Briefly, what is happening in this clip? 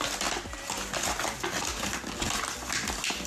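Stiff white wrapping paper rustling and crinkling as it is unfolded and pulled back from a gift box, a dense run of small crackles.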